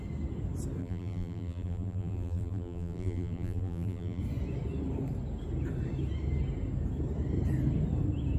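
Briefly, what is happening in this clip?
Outdoor park ambience: a steady low background rumble, with small birds chirping now and then.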